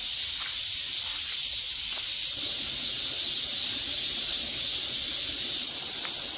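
Steady high-pitched chorus of summer insects in the woods.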